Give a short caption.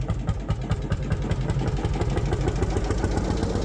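Lanz Bulldog tractor's single-cylinder two-stroke hot-bulb engine running, a steady rapid train of evenly spaced pops from its firing strokes.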